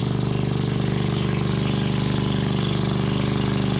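An engine running loud and steady at an even speed, with no change in pitch.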